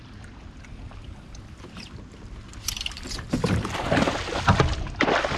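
Hooked bass splashing and thrashing at the water's surface beside a kayak. Several loud splashes come over about three seconds, starting about halfway in.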